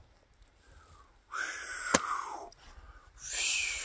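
Two breaths from a man close to the microphone: a long breathy exhale starting about one and a half seconds in, then a sharper, hissier breath near the end, with a single sharp click between them.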